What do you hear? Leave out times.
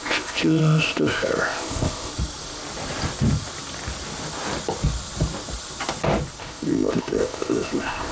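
Handling noise at a wooden shooting rest as its support pin is raised and the rifle is settled onto it: a few sharp clicks and knocks.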